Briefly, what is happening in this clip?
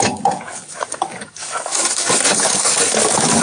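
Old foam padding and trash being handled and packed into a hitch-mounted cargo carrier: rustling, scrapes and short thunks.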